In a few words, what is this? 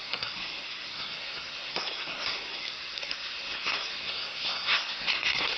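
rat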